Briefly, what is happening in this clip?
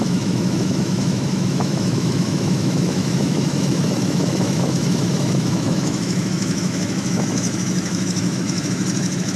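Ford Tri-Motor's wing-mounted radial engine idling with its propeller turning slowly as the plane taxis, close up from the cabin: a steady, low drone.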